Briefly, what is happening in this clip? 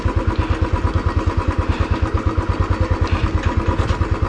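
Royal Enfield Classic 350's single-cylinder four-stroke engine running with a steady, even beat that holds the same pace throughout.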